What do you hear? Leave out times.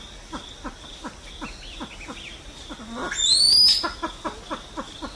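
Pheasant flock-gathering calls.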